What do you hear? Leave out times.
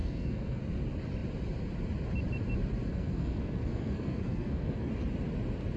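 Steady wind noise buffeting the microphone over surf washing against the rocks below a sea cliff.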